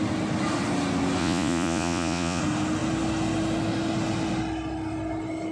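Mitsubishi Triton pickup's engine held at high revs under heavy load as it climbs a slippery mud slope, one steady pitch, with the tyres churning through the mud. The rough churning noise eases about three-quarters of the way through while the engine note carries on.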